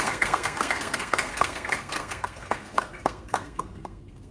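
Audience applause, dense at first and thinning out to a few scattered claps that die away about four seconds in.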